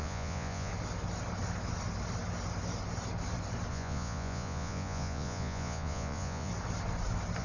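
Round ink blending brush rubbed in small circles over cardstock: a soft, steady brushing of bristles on paper as ink is blended in, over a steady low hum.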